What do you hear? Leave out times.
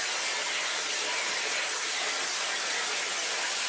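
Flow CNC waterjet cutter's high-pressure water jet hissing steadily as it cuts through an aluminium sheet.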